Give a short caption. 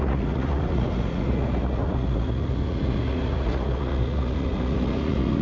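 Yamaha Lander 250's single-cylinder engine running while riding, under heavy wind noise on the microphone.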